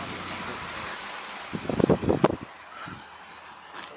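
A car moving slowly, heard from inside the cabin as a steady hum of engine and road noise, with a brief cluster of short sounds about two seconds in.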